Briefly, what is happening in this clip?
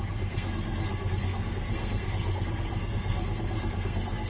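1978 Chevrolet C10's 350 V8 being cranked over and over by its starter without starting, fuel not yet drawn up to the carburettor after months of sitting.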